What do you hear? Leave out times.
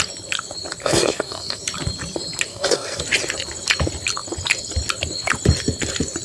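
Close-up hand-eating sounds: irregular wet clicks and smacks of chewing, and fingers squishing and scraping rice and greens on a steel plate.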